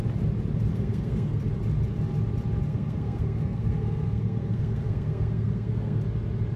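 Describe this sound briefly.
Boeing 777 cabin noise through the take-off roll and lift-off: a steady, loud rumble of the jet engines at take-off thrust and the runway.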